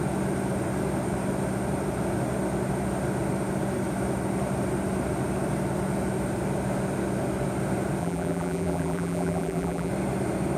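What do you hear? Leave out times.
Steady cabin drone of a McDonnell Douglas MD-88 in flight, heard inside the cabin: its tail-mounted Pratt & Whitney JT8D engines humming low under a constant rush of airflow.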